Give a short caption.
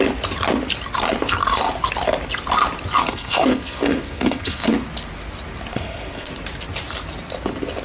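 Biting and chewing solid ice: repeated sharp cracks and crunches as pieces snap off a clear ice block and are chewed, coming in irregular clusters with a couple of short quieter pauses.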